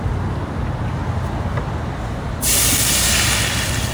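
Water poured into a hot pan on a portable gas camp stove, hissing loudly into steam; the hiss starts suddenly about two and a half seconds in. A steady low background rumble runs underneath.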